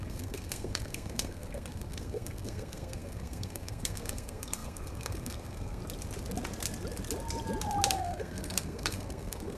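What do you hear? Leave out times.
Layered forest ambience of a bubbling cauldron.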